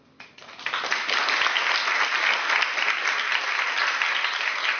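Theatre audience applauding: a few scattered claps about half a second in, swelling within a second into full, steady applause.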